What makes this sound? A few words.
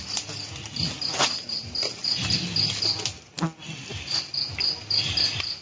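insect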